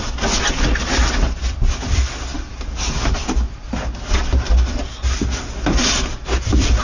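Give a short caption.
Corrugated cardboard boxes being slid over one another and pushed down tight: irregular scraping and rustling of cardboard on cardboard, with scattered knocks.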